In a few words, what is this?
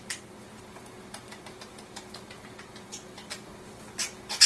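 budgie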